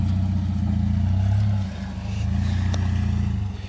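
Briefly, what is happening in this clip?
Lifted Jeep rock crawler's engine running at low revs as it crawls over rocks, its pitch dipping and rising again and again as the throttle is worked.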